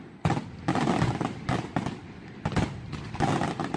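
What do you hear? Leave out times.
Aerial fireworks shells bursting in a rapid, continuous barrage.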